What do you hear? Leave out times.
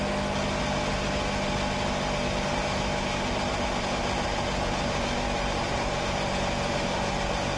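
Kawasaki Versys 650's parallel-twin engine running at a steady cruise, its pitch holding nearly constant, with a continuous rush of noise from riding at speed.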